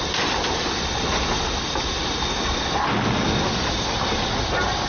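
JNR Class 8620 steam locomotive No. 8630 rolling slowly over the rails. A steady rush runs underneath a handful of separate knocks and clanks, the loudest about three seconds in.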